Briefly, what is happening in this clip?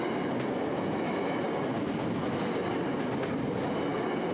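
A short horn blast from a diesel freight train's GE locomotives.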